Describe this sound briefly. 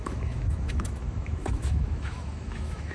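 Tennis ball struck back and forth in a rally.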